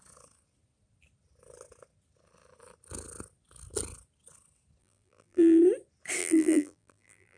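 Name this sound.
cat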